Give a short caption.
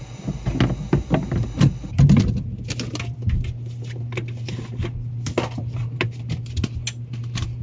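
Hand work inside a metal breaker panel: scattered clicks, taps and small rattles of tools and wiring being handled, over a steady low hum.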